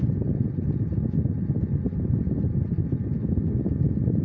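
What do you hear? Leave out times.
Steady low rumble with no pauses, with a faint steady hum above it.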